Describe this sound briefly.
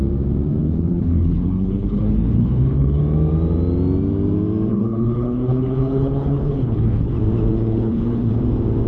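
Motorcycle engine accelerating.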